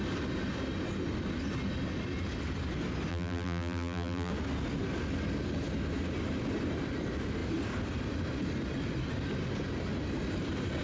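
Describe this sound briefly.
Union Pacific freight train rolling past, its wheels on the rails making a steady, unbroken rumble.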